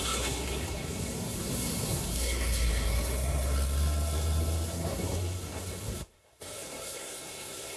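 Compressed-air paint spray gun hissing steadily as it sprays paint into a truck wheel, over a low rumble. The hiss cuts out for a moment about six seconds in, then resumes.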